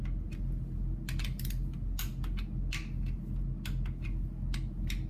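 Torque wrench ratchet clicking in short, irregular runs as the water-neck bolts are turned down to 13 ft-lb.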